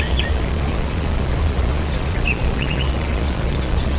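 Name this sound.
bird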